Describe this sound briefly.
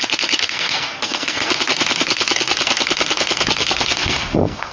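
Planet Eclipse Etha paintball marker firing long rapid strings of shots.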